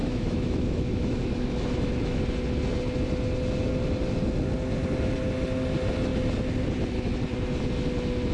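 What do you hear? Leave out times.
BMW S1000RR inline-four running at steady highway cruising speed, under heavy wind rush on the microphone. The engine note holds one pitch.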